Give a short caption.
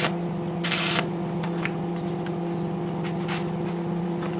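Electric arc welding on a steel gate frame.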